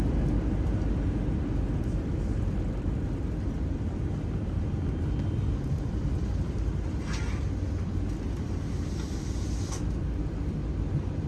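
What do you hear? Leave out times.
Airbus A321 passenger cabin during landing.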